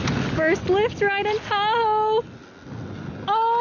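Excited, high-pitched wordless vocal exclamations, twice, with a pause between, over a rushing noise that is strongest at the start.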